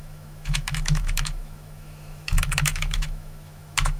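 Computer keyboard typing: a single keystroke at the start, then two quick runs of keystrokes, one about a second in and one about two and a half seconds in.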